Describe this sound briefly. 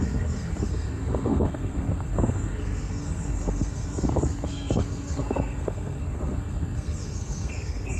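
Outdoor dusk ambience over a town: a steady low rumble, insects trilling in rapid pulses, and short bird chirps now and then.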